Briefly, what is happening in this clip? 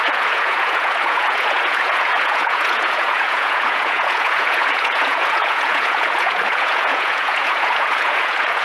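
Rain-swollen stream rushing steadily over its bed.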